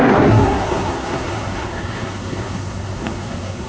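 A yacht's electric bow thruster running, a steady low hum over the noise of water being churned out of the bow tunnel as it pushes the bow to port. It stops about half a second in and fades away, leaving faint background with a small click near the end.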